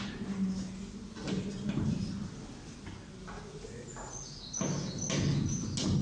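Chalk writing on a blackboard: short scraping strokes and taps, with a few high chalk squeaks in the second half.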